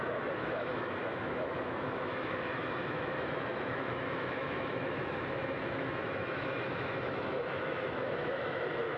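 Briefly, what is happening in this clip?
Boeing 777-300ER's twin GE90 turbofan engines running at taxi power as the airliner rolls slowly past: a steady jet rumble with a held whine.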